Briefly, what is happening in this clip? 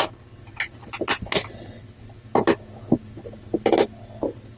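Scattered small clicks and taps of tools and parts on an iPhone 16 Plus being put back together.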